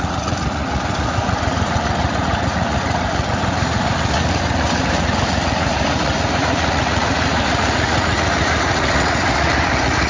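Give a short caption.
IMT 558 tractor's diesel engine running steadily, working a three-bottom plough through dry soil.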